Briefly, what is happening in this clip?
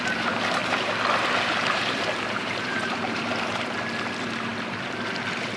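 Water rushing and splashing in a cruise ship's wash beside the quay.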